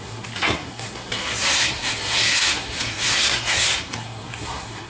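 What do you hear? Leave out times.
Boxes of crayons being handled on a wooden floor.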